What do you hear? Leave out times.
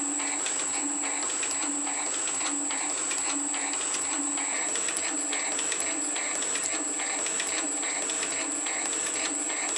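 Metal shaper taking a heavy roughing cut, 30 thou deep with 10 thou step-overs, across a metal block in a vise: the machine's steady hum and whine with a regular beat at each stroke of the ram.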